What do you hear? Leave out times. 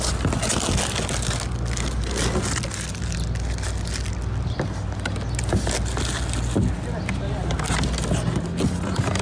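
Packaging being handled during an unboxing: a cardboard box and styrofoam packing moved about and plastic bags crinkling, with scattered scrapes and knocks over a steady low rumble.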